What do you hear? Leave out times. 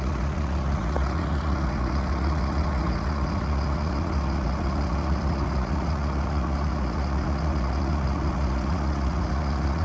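Diesel engine of a 2000 Sterling vacuum truck running steadily at idle, a constant low hum that does not change pitch or level.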